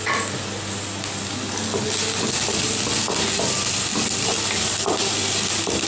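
Chopped onion, ginger and green chilli sizzling in oil in a non-stick frying pan over a raised gas flame. From about one and a half seconds in, a wooden spatula stirs and scrapes through them, with scattered light clicks, and the sizzle grows louder.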